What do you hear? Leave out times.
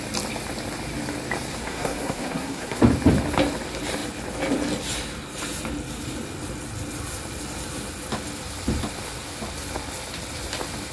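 Beef jungle curry boiling in an aluminium pot, bubbling steadily.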